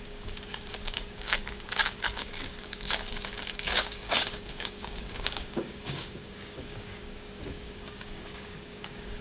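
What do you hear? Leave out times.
A foil trading card pack being torn open and crinkled by hand.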